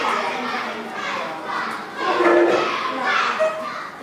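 Many schoolchildren talking at once in small groups, a steady overlapping babble of young voices.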